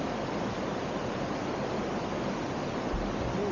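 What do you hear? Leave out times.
Small waterfall cascading down granite rock slabs into a pool: a loud, steady rush of water.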